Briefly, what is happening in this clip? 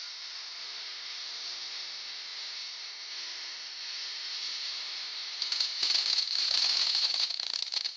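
Ground fountain firework burning with a steady high hiss.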